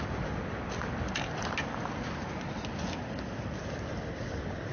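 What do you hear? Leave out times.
Wind rumbling on the microphone during a walk on a rough trail, with scattered light clicks and taps of footsteps and gear.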